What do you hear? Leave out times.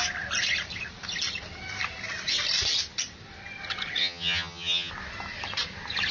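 Budgerigars chattering and squawking, a steady stream of short, high-pitched calls.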